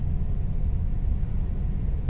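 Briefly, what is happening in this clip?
A steady low rumble, with no other distinct sound over it.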